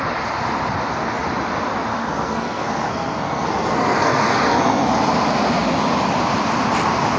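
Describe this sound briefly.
Street traffic.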